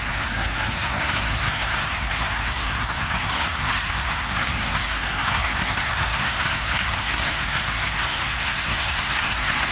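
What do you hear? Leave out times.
Sugarcane field burning: a dense, steady crackle of burning cane leaves that sounds like heavy rain.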